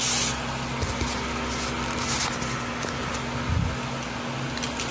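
Seasoned vegetable and salmon pieces being picked by hand off an aluminium foil tray and set into an air fryer basket: scattered light clicks and rustles, with a short hiss right at the start.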